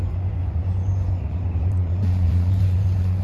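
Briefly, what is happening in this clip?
Steady low hum throughout.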